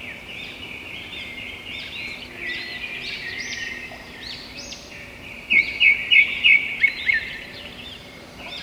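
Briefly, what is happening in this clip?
Small bird chirping quietly.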